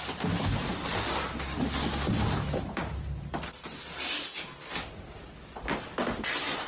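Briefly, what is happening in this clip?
Styrofoam packing blocks rubbing and scraping against the sides of a cardboard box as a boxed CRT monitor is worked out of it, with scattered knocks of the box and packing.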